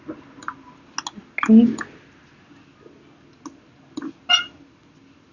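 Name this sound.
computer mouse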